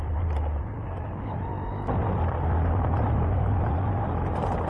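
Motorcycle engine running while riding a rough off-road track, getting louder about two seconds in.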